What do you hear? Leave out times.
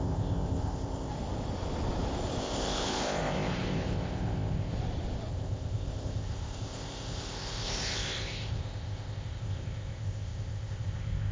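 Motorcycle riding on a wet road: the engine and wind rushing over the microphone.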